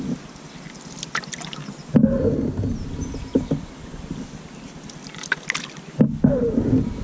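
Canoe paddle strokes in calm river water: two strokes about four seconds apart, each beginning with a sharp splash as the blade catches, followed by a second or so of swirling water. Faint drips fall from the blade between strokes.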